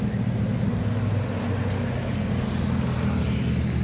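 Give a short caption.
Lamborghini Huracán Technica's V10 engine running at low speed as the car arrives.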